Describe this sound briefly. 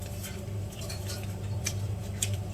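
Hands shaping a piece of soft yeast bread dough into a ball on a silicone baking mat: faint soft sticky handling sounds and small ticks, over a steady low hum.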